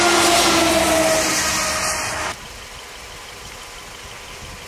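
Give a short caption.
Road and wind noise inside a moving car.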